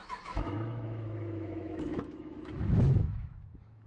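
Car engine starting, running steadily, then revved once about three seconds in before settling back down.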